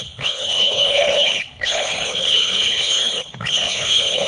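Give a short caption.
A few faint clicks over near quiet.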